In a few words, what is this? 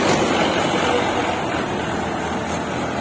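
tractor engine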